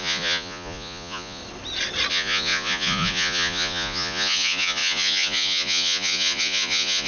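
A steel sickle being sharpened on a whetstone mounted on a wooden post: the blade is drawn back and forth over the stone in quick, even scraping strokes, about three to four a second. The strokes pause briefly about half a second in and are louder in the second half.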